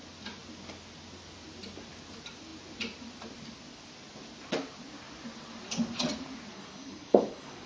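Light clicks and taps at uneven intervals, with a sharper knock about seven seconds in.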